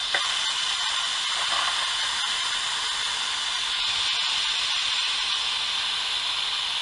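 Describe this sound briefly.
Instant Pot electric pressure cooker venting steam through its lid release valve after cooking, a steady hiss.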